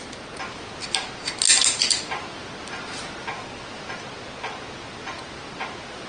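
Small metal hub parts clicking together in a short cluster about one and a half to two seconds in. Underneath runs a faint, even tick about every 0.6 s, like a clock, and there is a brief soft scrape near the end.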